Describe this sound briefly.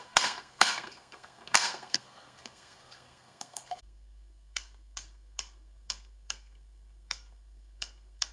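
Sharp clicks and taps of a finger on a small plastic button box, about ten in quick succession.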